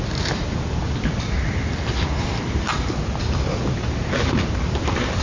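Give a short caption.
A baby gnawing and mouthing a piece of watermelon rind, making scattered short clicks and smacks over a faint low room hum.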